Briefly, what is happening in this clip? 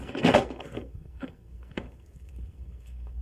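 Plastic packaging crinkling and rustling in irregular bursts, with small knocks, as a toddler rummages among wrapped packages and bags.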